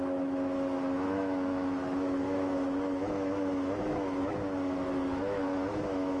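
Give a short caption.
Outboard engine driving a PVC water-jet boat upstream at high, steady revs.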